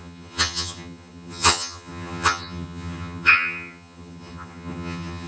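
Close-up eating sounds: a string of about eight sharp, wet smacks from lips and fingers being licked clean of sauce while chewing seafood, spaced irregularly.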